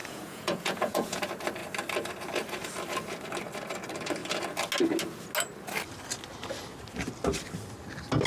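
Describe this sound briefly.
Hand screwdriver backing out the screws that hold a plastic coolant reservoir, with a run of small clicks and scrapes. Several sharp knocks and clatters come as the tool and the plastic tank are handled.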